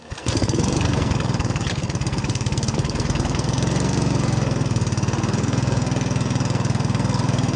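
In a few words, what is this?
lawnmower engine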